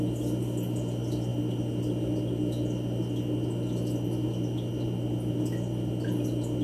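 Aquarium pump humming steadily, with faint scattered drips and ticks of moving water.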